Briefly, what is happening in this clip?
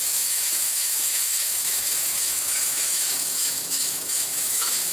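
Rice sizzling in hot oil in a stainless steel wok while a metal spatula stirs and turns it, scraping and tapping the pan now and then. The wok is very hot, so the rice fries without sticking.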